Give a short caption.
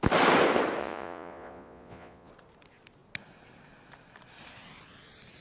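Cialfir Trueno Extrem Rojo Spanish firecracker with a green-glowing fuse.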